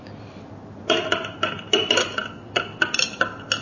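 Thin metal stirring rod clinking against the inside of a glass beaker of water as it is stirred. A quick, irregular run of light ringing taps starts about a second in.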